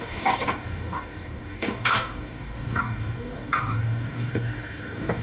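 Stainless steel kitchen vessels and a spoon clinking: about six light, separate knocks, the loudest about two seconds in, as dry flour is mixed by hand in a steel bowl.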